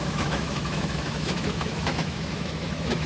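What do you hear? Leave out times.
Train running along a miniature steam railway, heard from a carriage behind the steam locomotive: a steady running noise with scattered irregular clicks from the wheels on the track.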